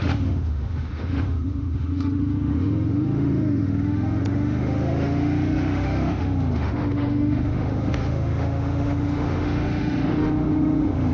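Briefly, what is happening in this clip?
2008 Kawasaki Vulcan 900 Classic's V-twin engine running under way.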